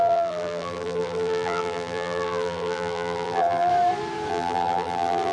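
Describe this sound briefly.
Two gray wolves howling a duet.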